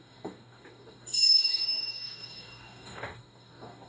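A single high-pitched chime, like a notification ding, struck about a second in and fading away over about a second and a half, over a faint low hum and a few small clicks.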